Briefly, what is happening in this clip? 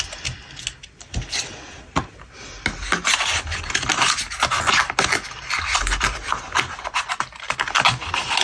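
White paperboard EarPods box and its card insert being handled by hand. Scattered taps and scrapes.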